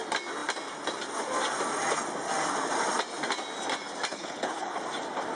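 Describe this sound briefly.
Slow freight train of tank cars and steel coil cars rolling past at close range: a steady rumble of wheels on rail with frequent sharp clicks and clacks over the track.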